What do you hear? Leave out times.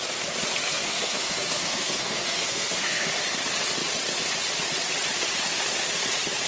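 Water pouring from a culvert pipe in a stone wall and plunging down a waterfall: a steady, loud rush of falling water.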